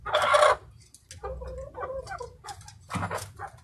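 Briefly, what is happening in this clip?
Domestic hens clucking and calling, some calls drawn out, with scattered scuffling clicks as they hop and settle onto a wooden roost.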